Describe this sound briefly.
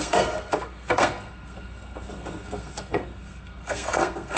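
Scattered sharp knocks and clicks.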